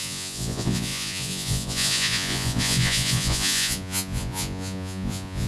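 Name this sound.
cloth rubbing leather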